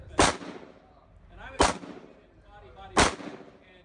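Three shots from a 9mm Glock 19 pistol, fired at an even slow pace about a second and a half apart, each with a short ringing tail.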